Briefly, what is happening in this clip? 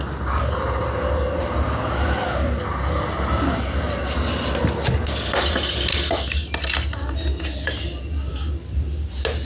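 Thin aluminium beer can handled and pressed by hand, giving scattered sharp crinkling clicks over a steady low hum.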